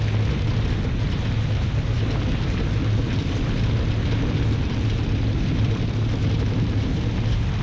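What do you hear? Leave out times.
Steady, loud rush of wind buffeting the microphone and water hissing along the hulls of a Nacra 20 catamaran sailing fast downwind under spinnaker, with a constant low rumble beneath.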